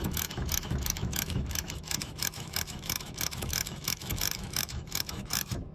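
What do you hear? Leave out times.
Spiral ratchet screwdriver being pumped by hand, its spinning shaft and ratchet clicking rapidly as it turns a screw.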